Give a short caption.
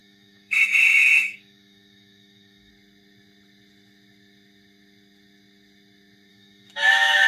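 Locomansounds SD10 DCC sound decoder in a Minitrix N-scale LNER A4 Pacific model sounding its steam whistle through the model's small speaker: a short toot.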